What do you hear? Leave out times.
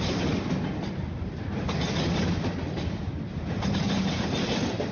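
Double-stack container freight train passing close by.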